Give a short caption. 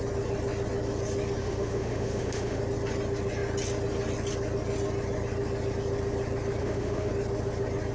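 A steady low engine rumble with an even fast pulse and a constant hum, like an engine idling.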